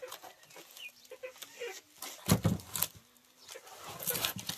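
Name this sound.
bread and cloth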